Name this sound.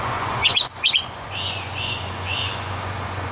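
songbird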